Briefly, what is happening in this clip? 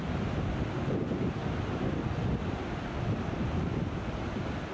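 Whitewater mountain river rushing over boulders, a loud steady roar of water, with wind buffeting the microphone.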